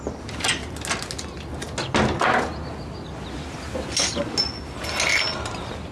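Camping gear being rummaged through and handled in a cluttered store room: a few scattered knocks, clinks and rustles, with a brief clink about five seconds in.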